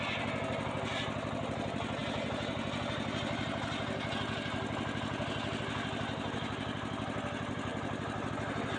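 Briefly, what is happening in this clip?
Engine-driven homemade circular sawbench ripping a teak log lengthwise.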